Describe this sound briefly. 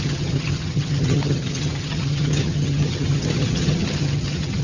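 Steady rain with a continuous low rumble of thunder.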